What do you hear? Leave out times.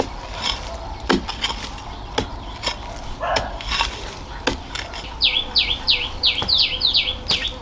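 Farmyard sounds.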